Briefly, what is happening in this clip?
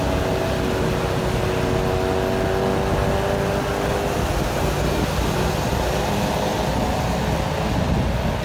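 Engine and road noise of a vehicle driving in city traffic, heard from on board: a steady low rumble.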